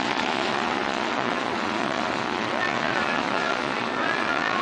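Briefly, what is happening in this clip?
A field of dirt-track modified race cars running at racing speed, their V8 engines revving up and down in rising and falling whines as they come past, with a steady roar throughout.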